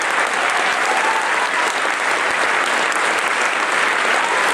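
Audience and choir applauding together: dense, steady clapping from many hands.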